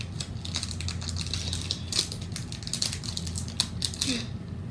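Foil wrapper of a Pokémon card booster pack crinkling and crackling faintly and irregularly as hands work at tearing it open.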